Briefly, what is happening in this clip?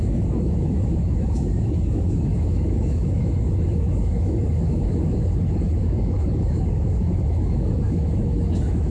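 Steady rumble of jet engines and rushing air inside an airliner cabin, descending on approach to landing.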